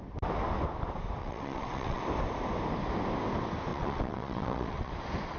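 Wind buffeting the microphone over small waves breaking and washing up a sandy beach, a steady rushing noise with a brief dropout about half a second in.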